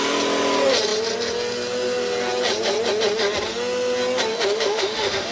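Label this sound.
mixer grinder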